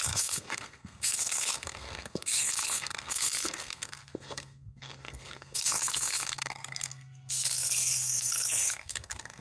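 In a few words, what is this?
spray can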